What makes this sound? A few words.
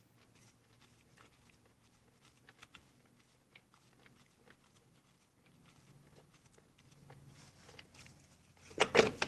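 ratchet wrench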